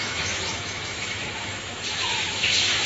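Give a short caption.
Outdoor ambience with small birds calling.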